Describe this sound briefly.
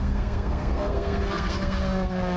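Aerobatic propeller airplane's engine droning as it flies by.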